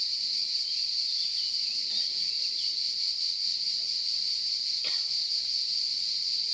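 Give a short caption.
Cicada chorus: a steady, high-pitched buzz that runs on without a break.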